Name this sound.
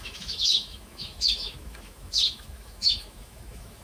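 bird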